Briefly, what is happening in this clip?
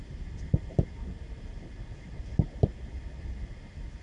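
Footballs being struck and saved in a goalkeeper reaction drill.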